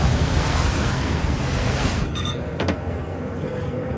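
Heavy seas breaking and wind rushing in a dense, steady roar that cuts off abruptly about two seconds in. A much quieter low hum with a brief high-pitched tone follows.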